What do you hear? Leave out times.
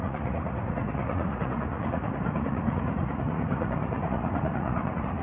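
Railway train running: steady, dense locomotive and rolling noise.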